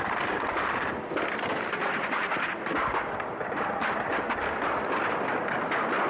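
Battle gunfire and shellfire: a dense, unbroken crackle of shots and blasts.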